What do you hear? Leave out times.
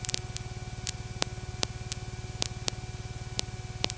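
Light aircraft piston engine and propeller droning steadily in the cockpit on final approach, with crackling static clicks throughout.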